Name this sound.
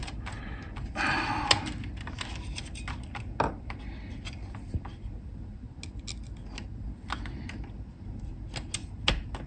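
handling noise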